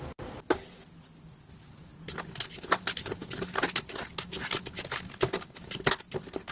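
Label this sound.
fork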